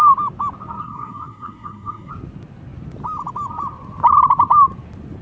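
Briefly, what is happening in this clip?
Zebra dove (perkutut) cooing.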